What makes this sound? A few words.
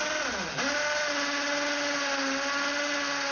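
cordless drill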